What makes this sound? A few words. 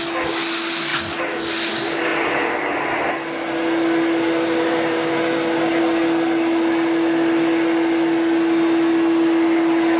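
shop vac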